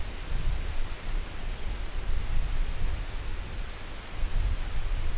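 Wind gusting across the microphone: an uneven low rumble that rises and falls, over a steady hiss.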